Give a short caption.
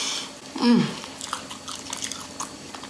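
A person chewing a mouthful of instant ramen noodles with soft, wet mouth clicks.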